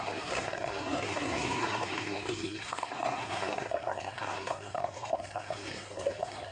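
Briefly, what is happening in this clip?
Close-up, wet chewing and lip-smacking of a person eating smashed fried chicken and rice by hand, as a dense run of small irregular clicks, over a steady low hum.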